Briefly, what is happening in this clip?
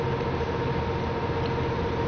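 Steady engine and road noise inside the cabin of a moving car: a constant low rumble with a steady droning tone.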